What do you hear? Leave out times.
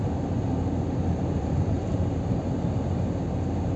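Scania R500 truck cruising at motorway speed, heard inside the cab.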